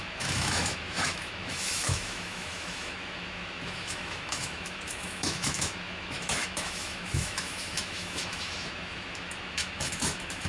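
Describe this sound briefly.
Knife blade slitting the packing tape along the seam of a cardboard box.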